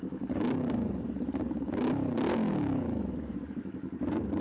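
Kawasaki Ninja 400's parallel-twin engine revved several times through an SC Project aftermarket exhaust, the pitch rising and falling with each throttle blip between spells of idle.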